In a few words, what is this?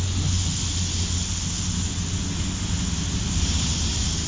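ambient noise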